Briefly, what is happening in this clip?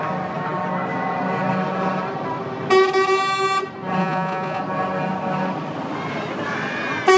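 Horns of passing lorries sounding several times over the steady run of their engines.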